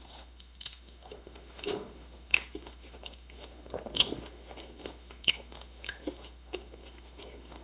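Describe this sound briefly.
Close-miked biting and chewing of crispy chicken wings, with frequent sharp crunches and clicks.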